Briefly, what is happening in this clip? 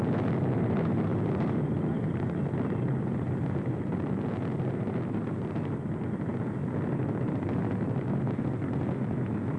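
Saturn V first stage's five F-1 rocket engines firing at launch.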